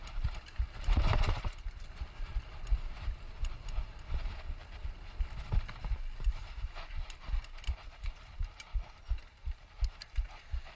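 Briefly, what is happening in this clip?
Mountain bike rattling and thudding over rough ground.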